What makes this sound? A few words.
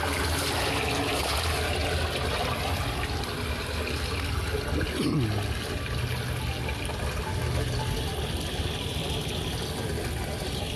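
flowing water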